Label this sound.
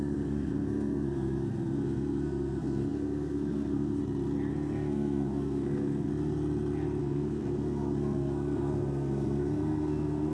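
motorcycle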